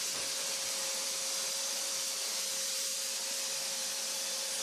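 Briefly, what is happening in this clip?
Enrich Fogger C150 PLUS electric fine-mist fogger running: the steady rush of its blower motor with a constant whine.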